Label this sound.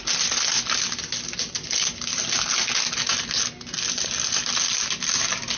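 bag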